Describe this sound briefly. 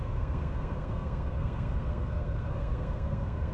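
Inside the cab of a Volvo semi-truck at highway speed: a steady engine drone with tyre and road noise.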